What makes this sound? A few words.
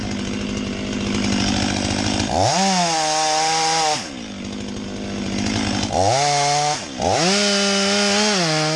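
chainsaw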